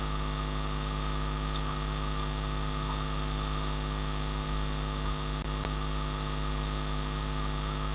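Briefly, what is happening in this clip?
Steady electrical mains hum in the recording: an unchanging low buzz made of several even tones, with nothing else over it.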